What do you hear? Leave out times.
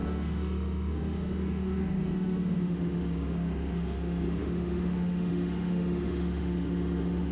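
Polaris RZR side-by-side's engine running at low revs at low road speed, its pitch falling and rising gently with the throttle.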